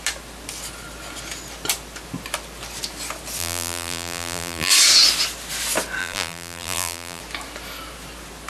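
Handling noise from a DSLR camera with a mounted shotgun mic being turned over in the hands: scattered light clicks and taps, with one short, louder rustling scrape about four and a half seconds in.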